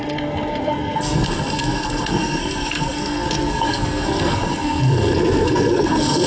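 Underwater sound through a camera's dive housing: a scuba diver's breathing through the regulator and exhaled bubbles over a steady low hum, with a louder rush of bubbles about four and a half seconds in lasting under two seconds.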